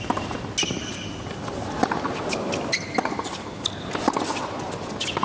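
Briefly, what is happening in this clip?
Tennis rally on a hard court.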